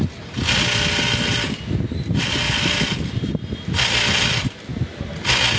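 Juki DDL-8800 industrial sewing machine running on its newly fitted servo motor in short spurts of about a second, four times, as the pedal is pressed and let go, with a steady high whir during each run.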